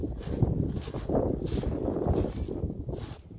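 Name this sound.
footsteps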